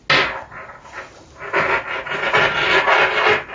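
Handling noise from the camera: a sudden knock a moment in, then about two seconds of rough rubbing and scraping against the microphone as the camera is brought close in on the knitting needle.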